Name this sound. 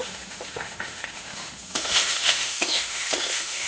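frying pan stirring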